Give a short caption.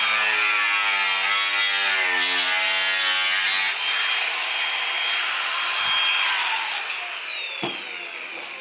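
Angle grinder with a thin cutting disc cutting notches into an aluminum composite panel, a steady grinding whine whose pitch sags and recovers as the disc bites in several passes.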